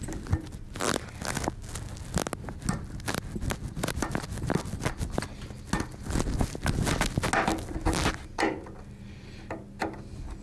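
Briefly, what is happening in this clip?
Hands and pliers working a rubber fuel hose and its hose clamps onto an engine fitting: scattered clicks, scrapes and rustles.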